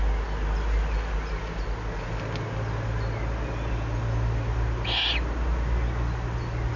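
Eurasian eagle-owl chick giving one short, rasping, hiss-like begging call about five seconds in, over a steady low hum.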